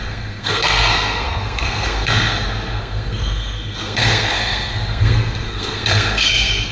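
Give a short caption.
Squash rally.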